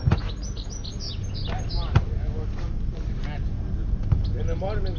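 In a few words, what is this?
bird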